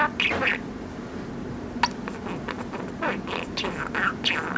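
Budgerigar chattering: a rapid run of short chirps, clicks and warbles, with a louder squawk near the end.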